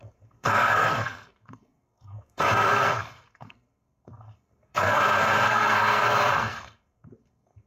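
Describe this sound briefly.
Stick blender pulsed in a glass beaker of carbomer and water to mix it into a gel.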